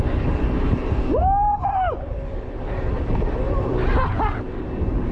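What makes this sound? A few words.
wind noise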